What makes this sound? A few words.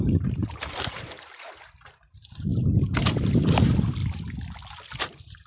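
water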